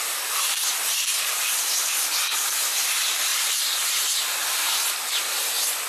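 Fingertips rubbing sunscreen into the skin of the face: soft, irregular swishing strokes, faint.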